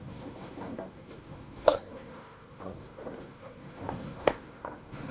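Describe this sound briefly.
Guinea pigs scampering over a blanket-covered floor: a soft patter of small feet with scattered short ticks and a few sharp clicks.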